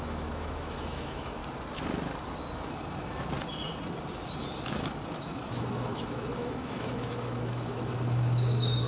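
Outdoor garden ambience with scattered short, high bird chirps. A low, steady drone comes in about five seconds in and grows louder toward the end.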